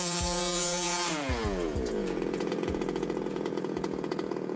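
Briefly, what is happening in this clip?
Small nitro engine of an HPI short-course RC truck revving up and down as the truck is driven hard on dirt, with a hiss of thrown dirt while it slides through a turn.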